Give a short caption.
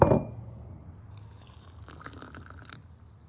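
Five sharp knocks of a small clay pot and a cut-crystal glass being handled on a wooden table, each with a short ringing tail. A soft hiss comes between the fourth and fifth knocks.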